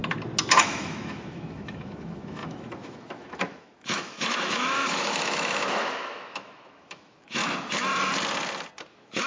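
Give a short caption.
Power ratchet whirring in three bursts, its motor speeding up and slowing, as it runs down the engine-mount bolts on a Peugeot 307's 1.6 petrol engine. Before the first burst come the clinks and knocks of metal parts being set in place by hand.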